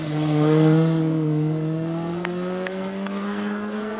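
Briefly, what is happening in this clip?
Hill-climb racing car's engine pulling hard under acceleration.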